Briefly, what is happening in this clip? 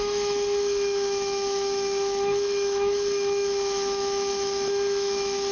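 Canister vacuum cleaner running steadily, a high motor whine over rushing air, as its hose nozzle is worked through a spaniel's coat.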